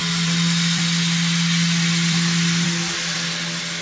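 PrintNC CNC router spindle running steadily with a constant hum while a chamfer tool cuts a light finishing pass on a 6061 aluminium part, over a steady hiss of air from the coolant nozzles.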